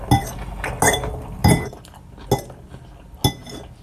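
Metal fork clinking against a plate five times as food is scooped up, the loudest clink about a second in.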